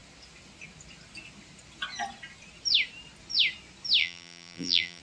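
A bird calling: four short, quick downward-sweeping chirps about two-thirds of a second apart in the second half, over faint outdoor quiet.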